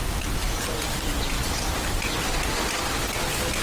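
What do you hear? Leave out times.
Small crackles and ticks of dry leaves and string being handled as a wrapped bundle is tied with string, over a low steady rumble.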